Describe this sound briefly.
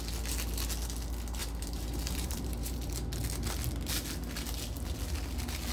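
Clear plastic wrapping crinkling and crackling in irregular bursts as a remote control in its bag is handled and unwrapped.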